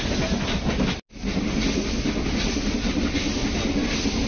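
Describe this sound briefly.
Nilgiri Mountain Railway train running slowly up the steep ghat grade, its carriage wheels clicking regularly on the rails under steady rumbling noise, heard from a phone held out of the carriage window.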